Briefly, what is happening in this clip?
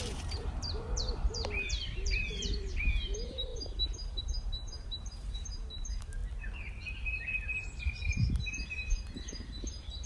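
Small birds chirping and trilling in quick repeated runs of high notes over a low steady outdoor rumble.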